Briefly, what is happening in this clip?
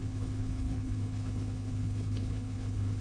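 Acura TL Type-S 3.2-litre V6 idling through straight pipes with no mufflers, a steady low exhaust drone.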